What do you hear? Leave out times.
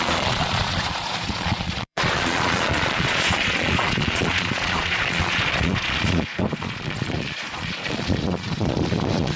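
Studded mountain-bike tyres crunching and crackling over packed snow, with wind rushing on the microphone.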